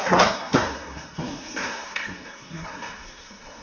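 A string of sharp knocks at an uneven pace, echoing off hard stone walls and growing fainter towards the end.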